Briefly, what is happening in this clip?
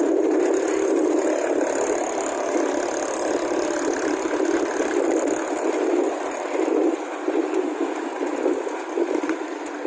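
Riding noise of a mountain bike on a concrete lane, picked up by a smartphone strapped to the rider's chest.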